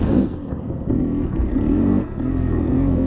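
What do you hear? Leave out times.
Dirt bike engine revving up and down continually as the throttle is worked.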